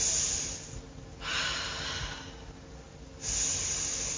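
A woman's audible breathing: three long breaths, each lasting about a second, the first and last the louder.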